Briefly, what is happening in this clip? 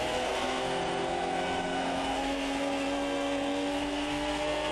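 Holden VT Commodore saloon race car's V6 engine heard from inside the cabin, pulling hard with the revs climbing steadily through each gear.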